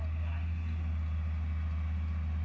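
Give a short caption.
Massey Ferguson tractor's diesel engine running loud and steady.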